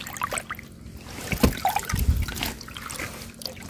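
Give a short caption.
Water trickling and sloshing as a hand gropes through a shallow spring pool, with water splashing and dripping from the lifted hand.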